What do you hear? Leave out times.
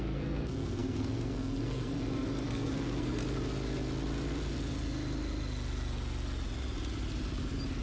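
Four-wheel-drive vehicle's engine running steadily while driving.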